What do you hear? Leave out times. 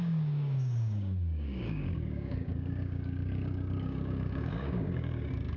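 Dodge Neon SRT-4's turbocharged four-cylinder engine pulling hard in first gear with the turbo's dump open, its pitch climbing.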